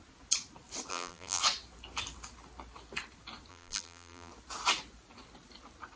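Close-up mouth sounds of a person biting and chewing sauce-coated corn on the cob: irregular sharp clicks and smacks, a few a second, loudest about one and a half seconds in and again near five seconds.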